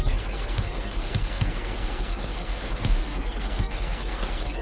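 About half a dozen faint computer mouse clicks at irregular intervals.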